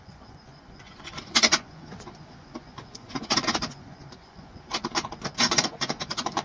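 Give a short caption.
Irregular metallic clinks, clicks and rattles of hand tools and hardware as parts are handled and fitted at a winch control box behind a truck's front bumper, coming in short clusters.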